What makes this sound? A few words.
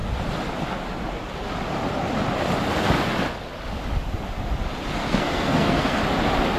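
ocean waves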